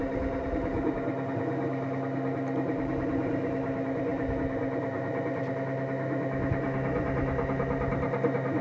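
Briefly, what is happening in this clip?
Stepper motors of a homemade CNC router driving the gantry along its Y axis at a constant 1680 mm/min feed: a steady mechanical hum and whine of unchanging pitch.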